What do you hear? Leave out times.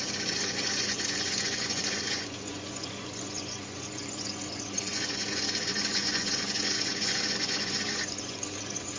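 Saltwater aquarium running.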